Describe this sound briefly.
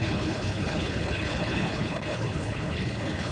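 CSX Q009 intermodal freight train rolling slowly past, its cars rumbling and clattering on the rails with thin steady squealing tones from the wheels.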